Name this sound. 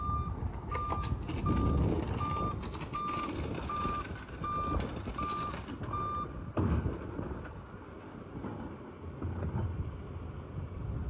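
backup alarm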